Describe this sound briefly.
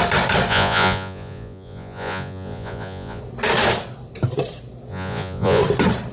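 Cookware and utensils clattering: scattered knocks and clinks.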